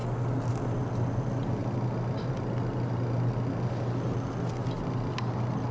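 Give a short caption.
A steady low hum over a wash of noise, even in level, with a few faint ticks scattered through it.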